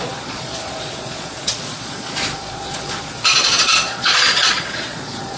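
A wooden spatula stirring shrimp in a stainless steel pan, with a few light taps, then a loud clatter of kitchenware for about a second, starting about three seconds in.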